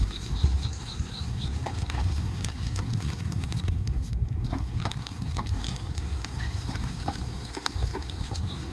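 Gravel crunching under a powered wheelchair's tyres as it rolls along, many small scattered clicks over a low rumble. Near the start and again near the end comes a quick run of high, evenly spaced chirps.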